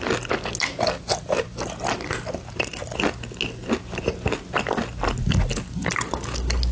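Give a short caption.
Close-miked biting and chewing of crisp, breaded Korean fried food (twigim) in the mouth: dense, irregular crunches and crackles.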